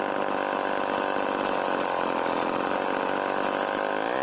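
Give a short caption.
Remington Super 754 two-stroke chainsaw running steadily on choke.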